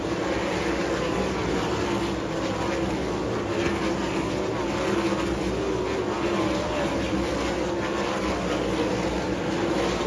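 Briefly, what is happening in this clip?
Several winged dirt-track sprint car engines running together around the oval, a steady, loud layered engine drone with no break.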